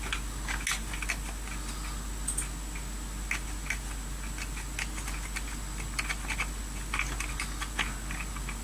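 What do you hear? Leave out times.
Keys being pressed on a Commodore 128 keyboard: scattered single clicks at an uneven pace.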